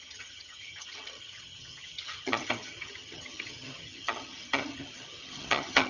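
Wooden spatula stirring a thick egg curry in a non-stick frying pan, with light knocks and scrapes of the spatula against the pan, about six of them in the second half.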